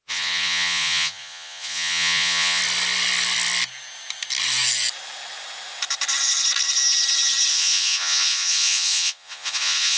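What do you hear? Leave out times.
Metalwork on the small rusty steel housing of an antique battery tester.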